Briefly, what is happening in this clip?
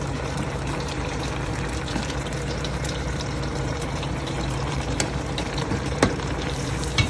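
Pot of vegetable broth with saluyot (jute) leaves boiling on a gas stove: a steady bubbling noise under a low steady hum, with a few sharp clicks.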